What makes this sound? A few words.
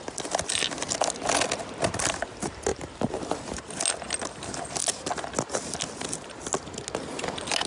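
clattering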